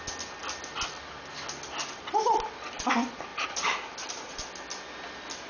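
Two small dogs playing: one gives a short, high yip a little before the middle, followed at once by a lower brief call, amid scattered light clicks and scuffles of paws on a tile floor.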